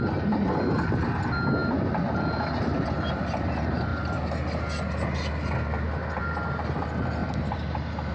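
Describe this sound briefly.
Komatsu D155A crawler bulldozer's diesel engine running.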